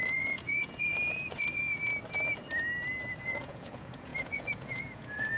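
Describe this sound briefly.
A person whistling a tune.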